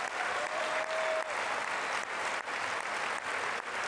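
Large audience applauding: a dense, steady clatter of many hands, with a few sharp individual claps standing out.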